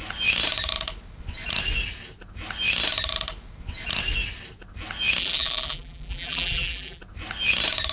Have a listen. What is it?
clean swing squeaking
Swing squeaking. Artificial, clean. From plastic box and old oven door. Recorded with Zoom H1. Mixed in Audacity.
park, swing